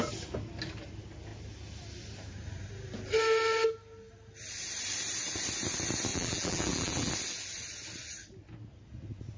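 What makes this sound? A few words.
steam locomotive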